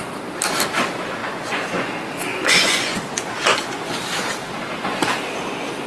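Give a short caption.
Homemade plywood vertical toggle clamp worked by hand: irregular wooden clicks and clacks as the handle is pushed and pulled and the rubber-faced pad comes down on a board. A dozen or so sharp taps.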